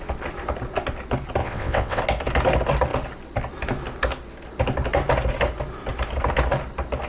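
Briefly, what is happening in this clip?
Typing on a computer keyboard: irregular runs of key clicks, broken by short pauses.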